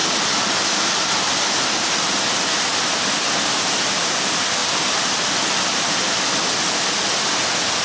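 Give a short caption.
Waterfall falling into a rocky river pool.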